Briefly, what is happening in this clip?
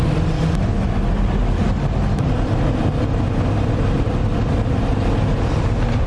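Steady low rumble of a vehicle on the move, heard from inside the cabin: engine and road noise while driving.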